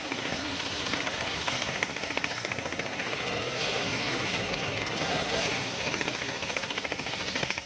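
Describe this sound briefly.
Homemade motor-driven circular saw bench running, its blade ripping a coconut-wood beam into boards with a harsh, steady cutting noise over the drone of the drive.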